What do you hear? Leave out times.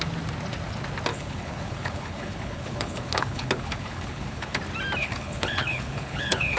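Light rain ending: scattered raindrops tapping at irregular intervals over a low, steady hum.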